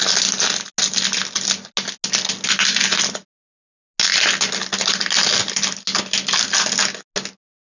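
Foil wrapper of a Pokémon TCG booster pack crinkling and tearing as it is opened by hand, in two stretches with a short pause between them, stopping shortly before the end.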